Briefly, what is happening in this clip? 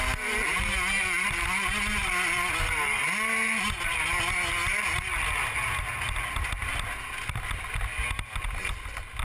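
Motocross bike engine revving up and down as it accelerates and backs off around a dirt track, with rumbling wind noise on the microphone.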